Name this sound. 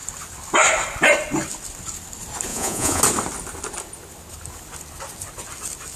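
dog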